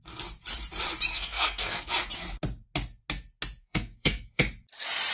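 A hand tool scraping back and forth across wood, first in quick overlapping strokes and then in about seven distinct strokes, roughly three a second. A steady hiss starts near the end.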